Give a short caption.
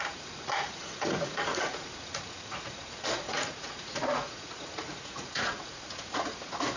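Irregular light clicks and taps as a motherboard is set down into a metal PC case and lined up with the I/O shield, with power cables being pushed aside.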